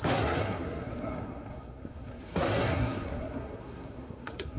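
Two loud Diwali firecracker bangs about two seconds apart, each echoing away over a second or two.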